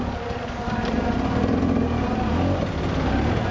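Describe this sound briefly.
Enduro dirt bike engine revving up and down as the bike climbs through a rocky, water-filled creek bed.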